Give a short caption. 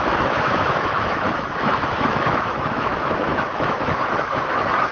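Wind rushing over the microphone of a moving motorcycle, a steady loud rush with the vehicle's road noise underneath.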